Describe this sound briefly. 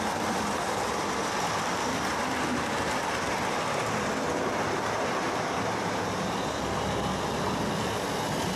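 Model HST (InterCity 125) train running round the layout's track, its motor and wheels on the rails making a steady running sound.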